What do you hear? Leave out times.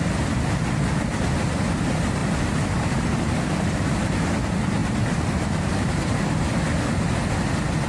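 A flash-flood torrent of muddy water and debris rushing down a mountain creek after a storm: a loud, steady, deep rumble that holds unchanged throughout.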